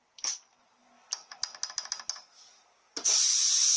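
Compressed air hissing through a 4L60E transmission shift solenoid under test, with a quick run of clicks as it is switched on and off, then a longer hiss of about a second near the end. The mechanic finds this solenoid leaking slightly and binding.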